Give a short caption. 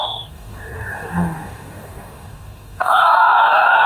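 A woman's audible breaths close to the microphone: two long, slow breaths.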